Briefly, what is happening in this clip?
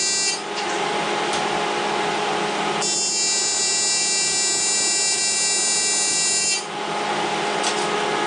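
Aluminum being tack-welded with an AC TIG arc, which buzzes in four bursts.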